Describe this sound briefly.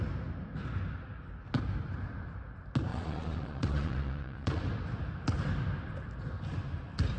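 Basketball bouncing on a hardwood gym court as a player dribbles.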